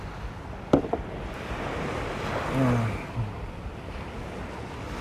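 Small bay waves washing on a sandy shore with wind on the microphone, swelling slightly two to three seconds in. A single sharp click comes about a second in.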